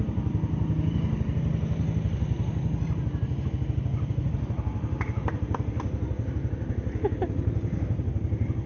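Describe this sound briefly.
Motorcycle engine idling with a steady low pulsing.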